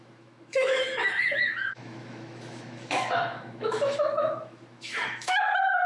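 Women laughing in short bursts, with a long high vocal sound held at one pitch about five and a half seconds in, over a faint steady low hum.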